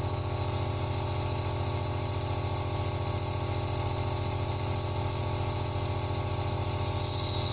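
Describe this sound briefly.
Compressor nebulizer running: a steady motor hum with many fixed tones under the hiss of mist through the medication cup and face mask.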